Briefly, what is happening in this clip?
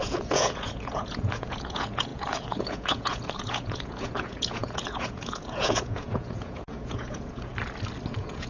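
Close-miked eating of seafood jjamppong: steady wet chewing and biting with many small mouth clicks, broken by a few louder bites.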